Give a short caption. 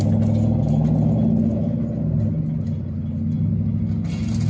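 Straight-piped exhaust of a Kia K900 that still has its catalytic converters, the car pulling away with a loud engine drone.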